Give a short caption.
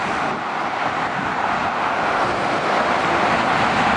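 Motorway traffic: lorries and cars passing below on a dual carriageway, a continuous tyre and engine noise that swells and eases as vehicles go by.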